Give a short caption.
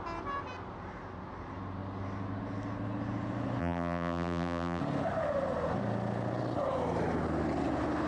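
Heavy show trucks driving past on a road, engines running, sounding their air horns again and again in short notes of changing pitch.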